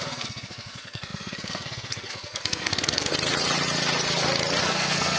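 Small engine of a walk-behind rice reaper running as the machine is pushed through standing rice, cutting it. It runs with a fast, even pulse, then grows louder and fuller from about three seconds in.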